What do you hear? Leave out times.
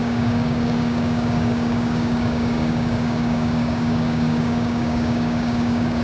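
Two Corsair LL RGB case fans running at 1000 RPM with a faint, steady hum and rush of air.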